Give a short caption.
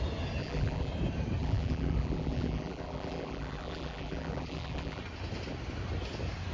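Double-stack intermodal well cars of a CSX freight train rolling past, a steady rumble and clatter of steel wheels on the rails.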